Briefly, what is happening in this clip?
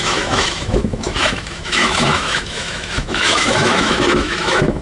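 Unfired clay plate being handled over a pottery wheel head: light knocks, scrapes and rubbing.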